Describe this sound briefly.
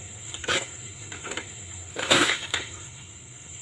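Oil palm fronds and fruit bunches being cut down with a long-poled harvesting sickle.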